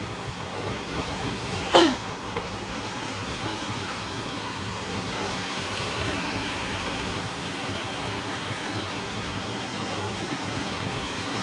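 Steady hiss of sea surf washing on a sandy beach. About one and a half seconds in, a single short, loud, sharply falling squeal cuts through it.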